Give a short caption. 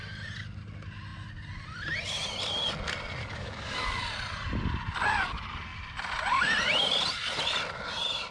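Losi Baja Rey RC trophy truck's electric motor and drivetrain whining, the pitch sweeping up and down again and again as the throttle is worked, over the noise of the tyres on dirt.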